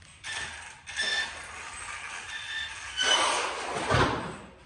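Handling noise: the plastic body being fitted onto the RC truggy's chassis and the phone being moved, a rough rustling and clattering that ends in a low thump about four seconds in.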